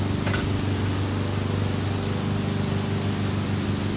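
Steady low mechanical hum over a hiss, with two light clicks in the first half-second.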